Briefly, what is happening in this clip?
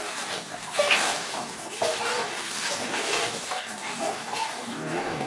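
Bathwater splashing and sloshing in a bathtub as a dog is washed by hand.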